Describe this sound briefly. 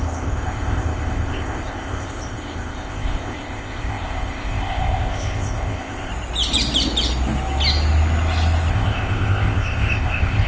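Outdoor bird calls: scattered short high chirps.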